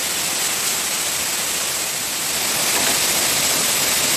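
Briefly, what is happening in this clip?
A steady rushing noise.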